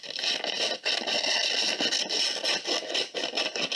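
Scissors cutting through brown kraft paper, a run of repeated snips with a papery crunch.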